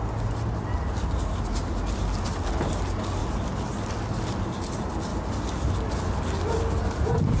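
Fingers pressing and firming gritty, perlite-laced potting mix around a cactus cutting in a small pot: faint scattered crackling clicks over a steady low hum. Near the end comes a short, louder low thump with a brief hummed tone.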